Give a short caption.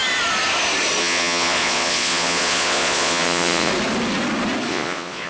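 Blue Angels F/A-18 Hornet jets passing low overhead on landing approach, one after another.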